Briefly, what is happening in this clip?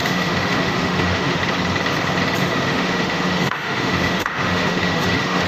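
Steady drone of commercial kitchen machinery, a fan or motor running with a constant high whine over a low hum.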